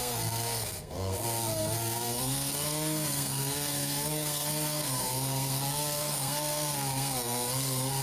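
Gas chainsaw running under load as it cuts into a tree stump. The engine pitch wavers up and down, dips briefly about a second in, then picks up again.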